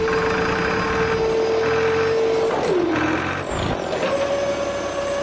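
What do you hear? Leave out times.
Small electric motor of a miniature model tractor and tipping trolley whining at a steady pitch.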